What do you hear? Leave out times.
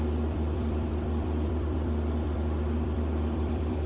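Kubota mini excavator's diesel engine running steadily with a constant hum while it digs.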